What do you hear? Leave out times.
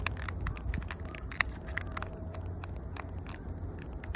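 Scattered sharp clicks and small knocks from an Academy Colt 25S airsoft pistol being handled, its magazine slid out of the grip, over a steady low rumble.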